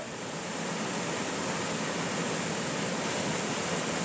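Steady rushing noise of rain and running water, swelling a little over the first second.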